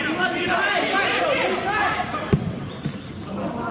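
Players shouting and calling to each other across the pitch, with a single sharp thud of a football being struck about two and a half seconds in.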